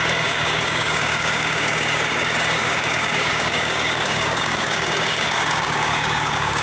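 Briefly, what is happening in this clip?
1956 Ford 860 tractor's four-cylinder engine running steadily under load in first gear, driving a Massey Ferguson Dyna-Balance sickle bar mower through standing oats.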